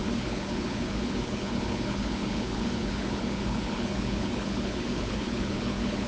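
Steady background hum and hiss, a fan-like room noise with no distinct events.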